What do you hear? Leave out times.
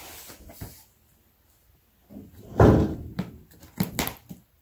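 Packing tape being pulled and torn on a heavily taped cardboard box, with scraping and sharp clicks from the box being worked open.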